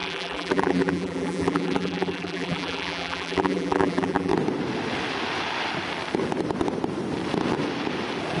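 Aerial fireworks bursting, with dense, continuous crackling and popping that swells in waves every second or two.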